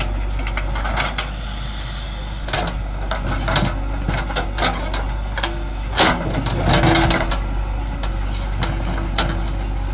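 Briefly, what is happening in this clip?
Kirloskar-engined JCB 3DX backhoe loader's diesel engine running steadily under load as the backhoe digs and loads soil.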